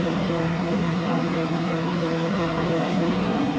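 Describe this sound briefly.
Claas Jaguar 960 self-propelled forage harvester and an MTZ-82 tractor running steadily together during forage harvesting, the harvester chopping grass and blowing it into the tractor's trailer. The sound is an even mechanical drone with several fixed humming tones over a rushing noise, holding steady throughout.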